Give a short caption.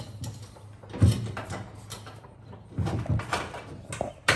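Clanks, knocks and rattles of metal hardware and parts being handled and fitted inside a race car's cockpit.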